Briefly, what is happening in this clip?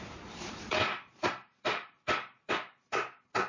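Sledgehammer striking the steel plate of a tank hull.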